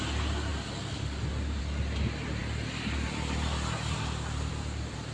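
Mini excavator's diesel engine running steadily under load, a low rumble heard from a distance.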